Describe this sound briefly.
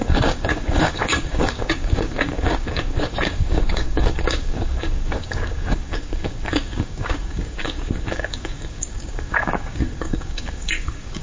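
Corn dog bitten and chewed close to the microphone, its fried batter crunching in quick clicks.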